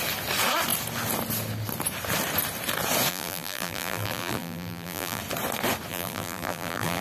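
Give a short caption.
Zips on a fabric travel bag being pulled open and shut in several short rasping strokes.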